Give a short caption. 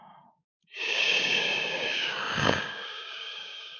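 Rooster crowing.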